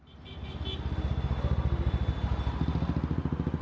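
Low engine rumble with a fast, even throb, fading in over about the first second after a moment of silence.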